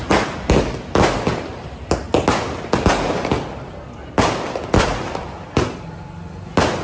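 Firecrackers going off on the road in a string of sharp, irregular bangs. They come thick and fast for the first few seconds, then thin out to single bangs about half a second to a second apart.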